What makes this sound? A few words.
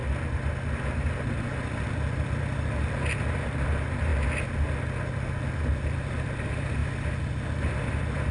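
motorcycle engine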